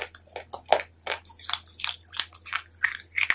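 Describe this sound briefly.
Close-miked biting and chewing of crisp food.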